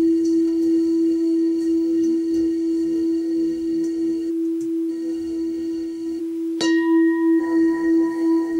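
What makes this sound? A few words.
bell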